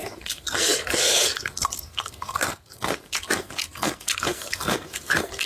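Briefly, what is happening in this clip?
Close-miked mouth sounds of a person eating rice and curry.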